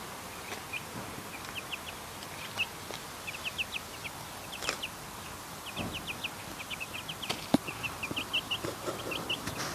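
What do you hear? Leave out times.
Young chicks peeping.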